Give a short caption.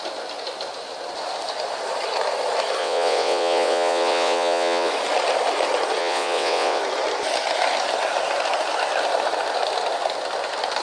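Model 060-EA electric locomotive pulling a rake of model coaches over sectional track.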